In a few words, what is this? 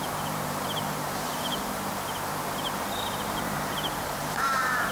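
crow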